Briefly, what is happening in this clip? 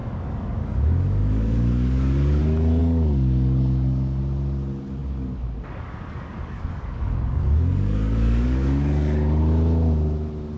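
2023 Ford F-150's 3.5-litre EcoBoost twin-turbo V6 running through a Manta 3-inch cat-back exhaust, first revved at the tailpipes, its note rising and falling.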